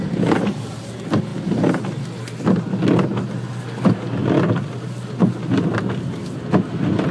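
Steady road and engine noise inside a moving car, broken by irregular sharp knocks roughly once a second.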